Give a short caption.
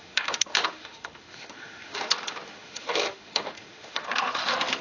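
Irregular metal clanks and knocks of hooks and gloved hands on an aluminium tree ladder and its steel safety cable during a climb.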